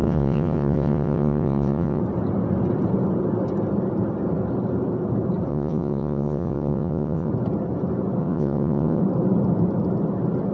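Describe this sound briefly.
Dump truck engine running at a steady pitch under way, with road noise.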